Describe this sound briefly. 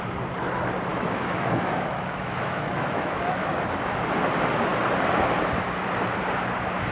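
Small Mediterranean waves breaking and washing up a pebble beach.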